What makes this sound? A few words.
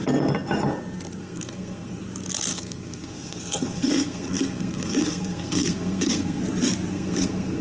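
chewing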